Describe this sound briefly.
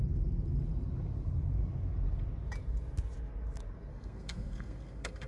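Car road noise heard from inside the cabin while driving.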